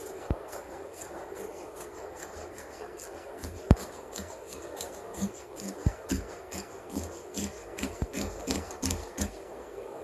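Scissors cutting through fabric: faint, quick snips, several a second, starting about three and a half seconds in, with a sharper click at the first one and the cloth rubbing between cuts.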